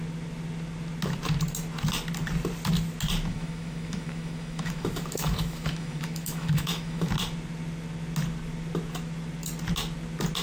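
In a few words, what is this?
computer keyboard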